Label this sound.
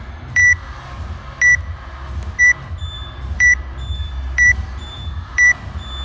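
countdown timer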